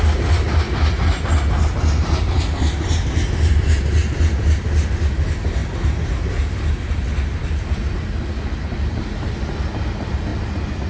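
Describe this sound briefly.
Loaded coal hopper cars of a CSX freight train rolling past.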